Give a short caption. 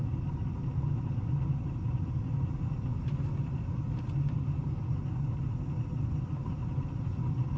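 Gas furnace running: the draft inducer motor's steady hum, in a unit the homeowner reports as loud.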